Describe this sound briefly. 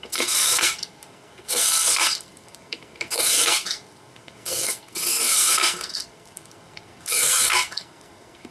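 Cordless drill/driver running screws in to mount a subwoofer on its enclosure.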